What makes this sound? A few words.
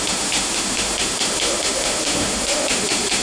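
spoon and bowl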